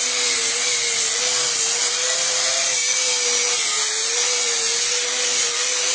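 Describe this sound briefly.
Bosch angle grinder with a wire brush running steadily, scouring slag off a weld seam, a steady whine over a dense scratching hiss.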